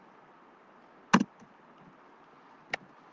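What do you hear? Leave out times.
Computer keyboard keys clicking as a few characters are typed slowly: about a dozen sharp, irregularly spaced clicks over a faint steady hiss.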